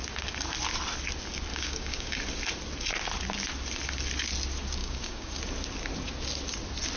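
Close-miked hands rubbing and pressing together, giving a dense run of irregular soft crackles and small sticky clicks.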